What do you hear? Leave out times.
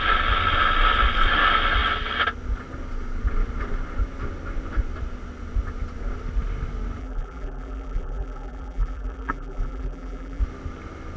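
Cat 323 excavator's diesel engine running under the cab floor with a low throbbing rumble.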